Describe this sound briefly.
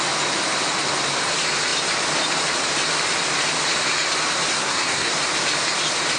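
Steady, loud mechanical din of a factory conveyor line carrying empty glass jars, running on without a break.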